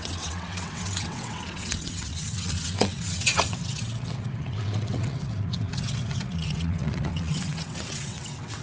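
A bunch of keys jangling and clinking as someone walks down carpeted stairs, over a steady low hum, with two sharp clicks about two and a half and three seconds in.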